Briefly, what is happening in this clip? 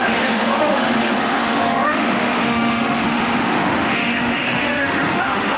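A field of dirt-track hobby stock cars racing, their engines running hard together, with engine notes rising and falling as cars pass through the turns.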